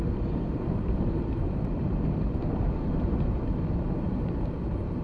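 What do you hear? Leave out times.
Steady low rumble of a wheeled ride rolling along a paved path.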